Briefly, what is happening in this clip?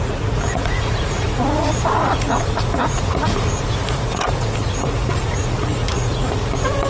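A flock of free-range chickens clucking.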